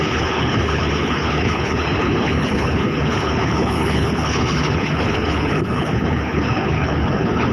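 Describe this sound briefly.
Train running along the line, heard from inside the coach: a steady rumble and rattle of wheels on the rails.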